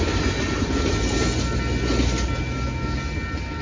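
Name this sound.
freight train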